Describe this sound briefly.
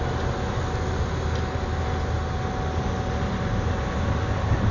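Tracked soil-nail drill rig running.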